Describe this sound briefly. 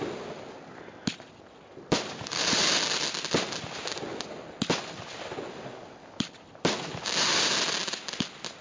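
A 15-shot roman candle barrage cake firing.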